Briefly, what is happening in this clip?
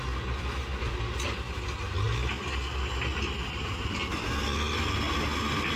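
Kubota M6040 tractor's diesel engine running steadily as the tractor pushes soil with its front dozer blade, with a few faint clicks over the top.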